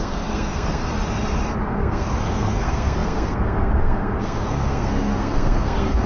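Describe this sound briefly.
Aerosol spray paint can hissing as paint is sprayed, in long bursts broken by three short pauses as the nozzle is released.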